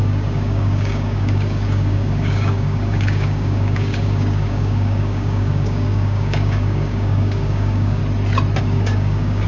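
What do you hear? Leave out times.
Refrigeration unit of an ice roll cold-plate machine humming steadily. Scattered clicks and scrapes of metal spatulas on the frozen steel plate come through as the ice cream is scored and rolled.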